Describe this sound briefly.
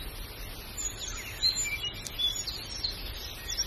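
Small birds chirping and twittering in many short, high calls scattered through the whole stretch, over a low background rumble.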